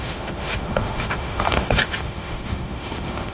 Laurie's peat bank, between Blackton and Hestinsetter, Shetland Islands, UK - Ingrid cutting peat from Laurie's peat bank
All over Shetland people still have peat cutting rights. If you look at the satellite image of this landscape, you can see dark lines running off the track; these are strips of land which have been cut back to reveal the young coal beneath. This is annually harvested in small quantities and used as a domestic fuel to heat the home throughout winter. There are many historic images of Shetland women walking with large keshies on their backs, filled with cut peats, and knitting as they walk; I was interested in listening to the labour associated with the peat harvest, and Laurie's mother, Ingrid, kindly agreed to cut some peat for me so I could hear how this work sounds. This is the wrong time of year to cut peat, as the ground is dry. Normally the work is done in May, when the winter rains have wet the earth through, and when the birds are very much noisier than they are here in this recording!
1 August 2013, ~15:00